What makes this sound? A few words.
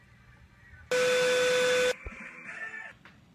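buzz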